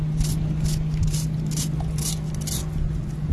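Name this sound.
scraping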